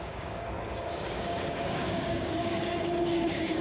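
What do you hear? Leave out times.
A double-section 2M62U diesel locomotive, with two-stroke V12 diesel engines, hauling a passenger train. It runs with a steady engine drone that grows steadily louder as it comes closer.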